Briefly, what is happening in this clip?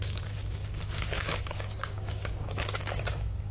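Plastic courier packaging crinkling and tearing as a parcel is opened by hand, with paper rustling as the contents are pulled out.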